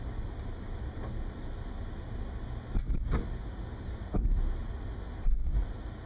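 Steady low rumble of an idling vehicle engine, broken by three short low thumps about a second apart in the second half.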